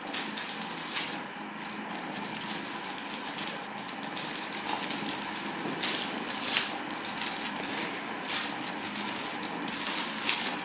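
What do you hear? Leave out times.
Soft, irregular rustling and light clicks, with a few sharper ones, from a kitten playing with a feather wand toy on a plush cat-tree hammock, over faint room hiss.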